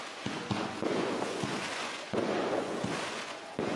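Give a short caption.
Fireworks display.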